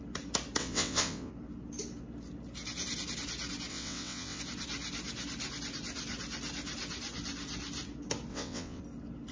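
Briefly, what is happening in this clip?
Onion being juiced by hand.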